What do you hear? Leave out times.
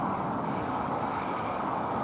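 Embraer E170/175 regional jet's twin turbofan engines and airflow during touchdown and rollout.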